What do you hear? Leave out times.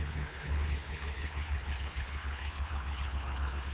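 Low, uneven wind rumble on the microphone over a faint, steady hiss of distant traffic.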